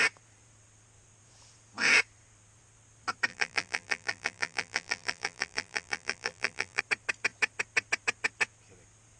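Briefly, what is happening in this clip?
Hand-blown duck call quacking.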